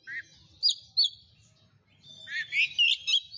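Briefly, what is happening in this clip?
Oriental magpie-robin singing: bursts of rapid, varied chirps and whistled phrases, some with quick downward slurs, separated by short pauses.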